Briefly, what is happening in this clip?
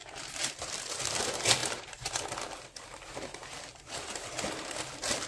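Tissue paper crinkling and rustling as a cardboard shoebox is opened and its wrapping folded back, with cardboard bumps.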